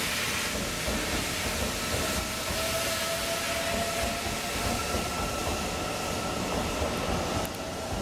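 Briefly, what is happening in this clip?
The Train Suite Shiki-shima (E001 series) passing along a station track: a steady rush of wheels and running gear on the rails.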